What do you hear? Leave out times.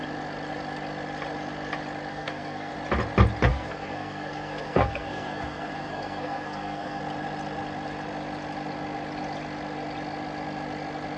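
Steady mechanical hum holding several fixed pitches, from a small electric machine running near the prawn tank.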